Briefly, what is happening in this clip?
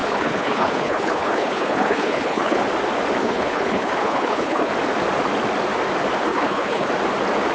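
Shallow rocky creek rushing and babbling steadily over stones and riffles, heard close to the water surface.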